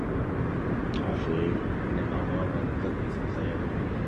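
Steady low outdoor background noise with no clear single source, and a faint voice briefly about a second in.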